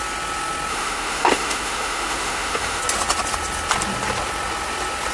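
Two sharp clicks about two and a half seconds apart, with a few faint ticks between them, from small parts being handled at a motorcycle's tail section; a faint steady hum runs underneath.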